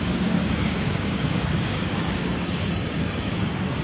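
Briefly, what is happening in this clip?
Steady low rumble of outdoor background noise.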